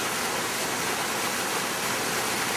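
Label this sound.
boat wake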